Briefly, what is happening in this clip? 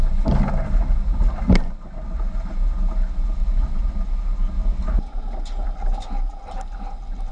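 Jeep driving slowly over a bumpy dirt off-road track: steady low engine and drivetrain rumble, with a few sharp knocks as it goes over the rough ground.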